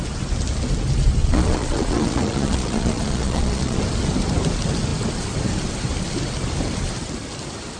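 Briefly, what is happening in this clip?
Steady rain with rolling thunder.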